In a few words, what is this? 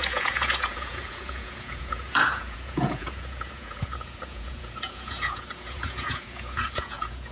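whisk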